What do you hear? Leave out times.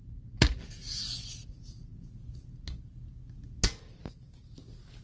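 Handling noise from a phone held close to its microphone: a few sharp knocks.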